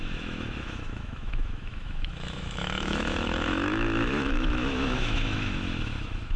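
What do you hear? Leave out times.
Off-road motorcycle heard from on the bike, ridden hard on a dirt track.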